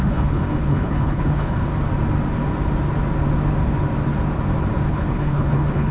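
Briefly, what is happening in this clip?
CRH6F electric multiple unit running at speed, heard from inside the carriage: a steady rumble with a constant low hum.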